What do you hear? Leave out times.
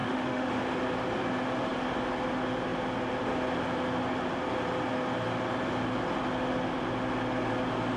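Train running with a steady droning hum and a constant tone.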